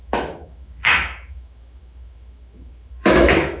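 A pool cue tip tapping the cue ball, then about a second later a sharper, louder click of the cue ball striking the nine ball. Near the end comes a louder thud.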